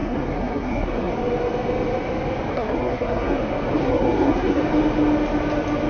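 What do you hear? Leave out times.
Singapore MRT Downtown Line train running through a tunnel, heard inside the passenger car: a steady rumble of wheels and running gear.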